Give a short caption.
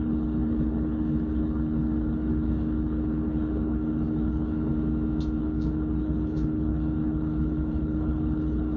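Steady in-flight cabin drone of an Airbus A320 with CFM56-5A1 turbofan engines, heard from a window seat beside the engine: engine and airflow noise with a constant hum of two low tones and a fainter higher whine. A few faint clicks sound over it.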